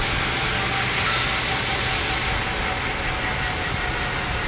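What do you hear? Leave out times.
Air ambulance helicopter running on the ground after landing: a steady turbine whine and rush of rotor air, slowly easing in level, with a faint whine sinking a little in pitch early on.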